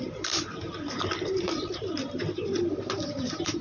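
Pigeons cooing in a soft, wavering run, with a few sharp clicks over it; the loudest is a brief burst about half a second in.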